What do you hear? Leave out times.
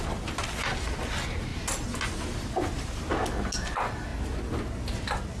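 Papers being handled and small objects set down on a conference table: scattered rustles and light clicks.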